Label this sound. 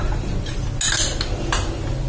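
glass dish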